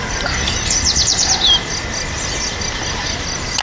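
A small bird gives a quick run of high chirps about a second in, ending in a falling note, over a faint steady high insect trill. Near the end come two sharp clicks in quick succession, the loudest sounds.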